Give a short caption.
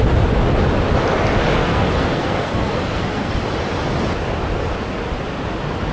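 Ocean surf washing and breaking against a rocky shoreline, mixed with wind buffeting the microphone in a steady noisy rush.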